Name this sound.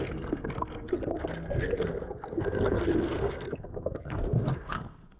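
water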